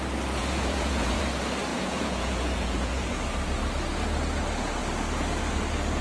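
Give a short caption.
Creek water pouring over the lip of a waterfall, heard from right at the top: a steady rushing hiss with a deep rumble under it.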